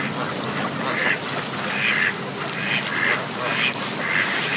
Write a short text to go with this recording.
Soundscape of birds in the stream by the TH Path